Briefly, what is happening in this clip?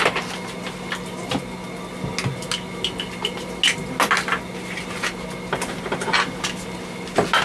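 Irregular clicks and clatters of small hard items, nail-supply pieces and colour chart boards, being picked up, moved and set down on a worktable while it is tidied.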